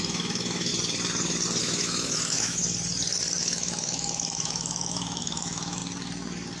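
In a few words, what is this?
motor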